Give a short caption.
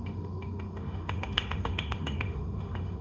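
Small sharp clicks and ticks as hot sauce is shaken drop by drop from an upturned bottle into a small cup.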